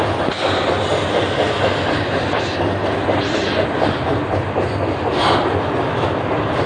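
Doublestack intermodal freight train passing, its loaded container well cars rolling steadily on steel rail.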